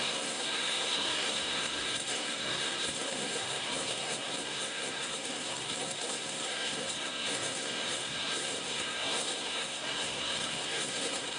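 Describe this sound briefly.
1980s Gorenje M202 electric hand mixer running steadily, its twin beaters whipping cream in a glass bowl: a constant motor whine over a noisy hiss with a fine, fast ticking rattle.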